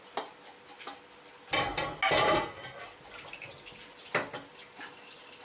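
Boiled meat and its cooking liquid poured from an enamelled pot into a metal mesh colander over a glass bowl. There is a wet splash and slosh of pieces landing about one and a half seconds in, with a few light knocks of the pot against the colander before and after.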